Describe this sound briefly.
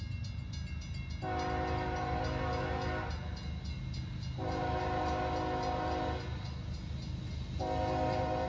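CSX freight locomotive sounding its horn for a grade crossing: four loud blasts, the first and last the longest, over the steady low rumble of the approaching train.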